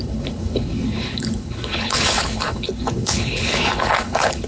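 A person chewing a mouthful of turkey burger with her mouth closed: faint wet mouth clicks, with a few sharper ones in the last second or so.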